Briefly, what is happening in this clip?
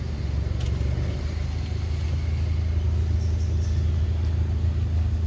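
A steady low mechanical hum, with a few faint clicks over it.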